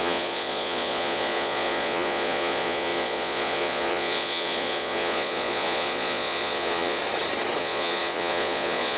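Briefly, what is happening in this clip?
Hand gouge cutting into a wooden blank spinning on a belt-driven wood lathe, a steady continuous scraping.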